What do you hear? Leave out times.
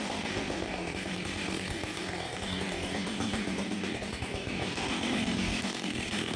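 Gas chainsaw running at full throttle, cutting through the timbers of a wooden boardwalk.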